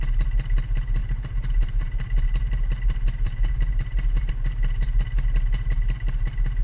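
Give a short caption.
Vittorazi Moster 185 paramotor's single-cylinder two-stroke engine idling steadily, its propeller turning.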